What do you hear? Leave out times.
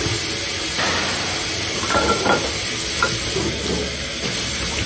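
Empty glass bottles knocking and clinking as they are handled over a stainless-steel sink.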